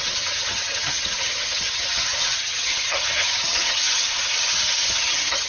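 Chicken strips sizzling steadily in hot oil in a non-stick frying pan, with a spatula pushing them around and bumping against the pan now and then.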